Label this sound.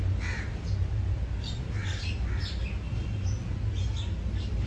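crow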